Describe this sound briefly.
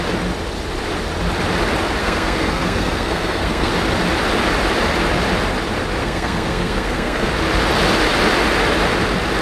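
Heavy rain on a moving car and tyres hissing on the wet road, heard from inside the cabin: a steady rushing that swells several times.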